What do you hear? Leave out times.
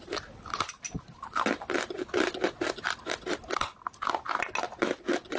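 Close-miked crunching and chewing of hard, dry grey clay lumps, a dense run of crisp crunches broken by a few brief pauses.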